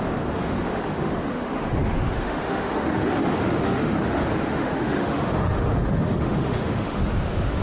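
Wind blowing across the microphone in gusts over waves washing against a rocky shore, stronger in the last few seconds.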